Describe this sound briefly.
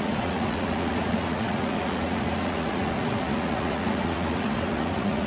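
A machine running steadily: a constant low hum with an even rushing noise over it.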